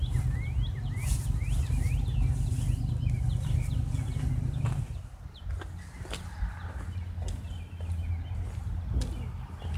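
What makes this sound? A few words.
bird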